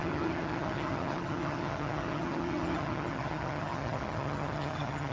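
Light metallic clinks and jingling from trailer safety chains and a bunch of keys, over a steady low rumble.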